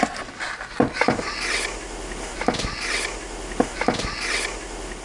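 A handful of light knocks and some rubbing as objects are handled and taken from a wooden shelf. The knocks come in two close pairs with a single knock between them.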